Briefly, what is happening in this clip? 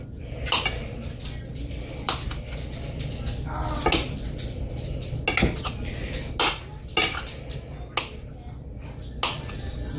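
Knife blade clicking against a ceramic plate as a block of cheese is cut into cubes: about nine sharp, irregularly spaced clicks.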